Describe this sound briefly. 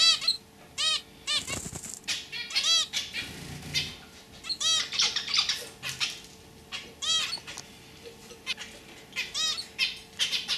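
Zebra finches calling.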